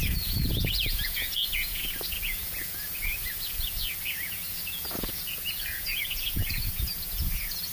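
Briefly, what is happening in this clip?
Many small birds chirping and twittering together, short calls overlapping throughout.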